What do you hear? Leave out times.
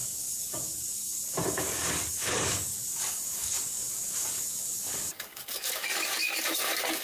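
Barrel reamer being worked through a rifle barrel's bore by hand: metal scraping and clicking, with a few dull knocks from the rod and wooden bench.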